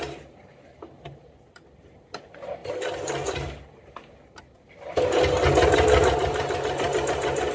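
Domestic electric sewing machine stitching in short runs: it runs for about a second and stops, a few small clicks follow, a brief second run comes near the middle, and a longer steady run starts about two-thirds through. This is the backstitch at the end of a seam, sewn again because the first one did not reach far enough.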